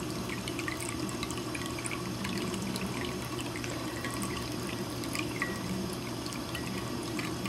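Ceramic cat drinking fountain running: a thin stream of water falls from its leaf-shaped spout into the water-filled bowl, trickling steadily with many small splashing drips. A steady low hum runs underneath.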